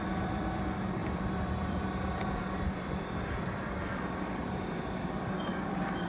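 Marina boat hoist's motor humming steadily as it holds and works the slung powerboat, the hum cutting out about two and a half seconds in.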